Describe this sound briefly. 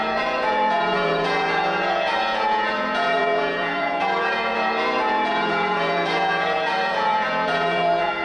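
A ring of eight 1954 Gillett and Johnston church bells rung full-circle in changes: a steady, even stream of strikes that overlap and ring on, with a mellow, boomy tone.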